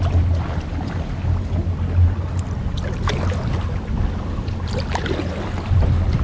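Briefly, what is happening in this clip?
Kayak paddle dipping in and out of the water, with scattered small splashes, drips and light knocks over a steady low rumble.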